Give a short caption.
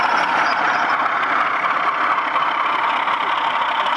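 DCC sound from sound-fitted 00 gauge model diesels: a diesel engine sound running steadily from small onboard speakers, over the hubbub of an exhibition hall, as a model diesel multiple unit runs in.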